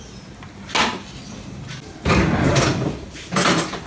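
Kitchen handling sounds: one sharp knock about a second in, then two stretches of rustling and clattering from about two seconds in.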